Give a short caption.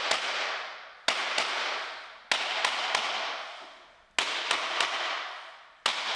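Hammer striking a tapping block against the edge of Quickstep laminate floor planks, sharp knocks in quick clusters of two to four, driving the planks' locking edges down so they lie flush. This flooring needs a lot of tapping to seat fully.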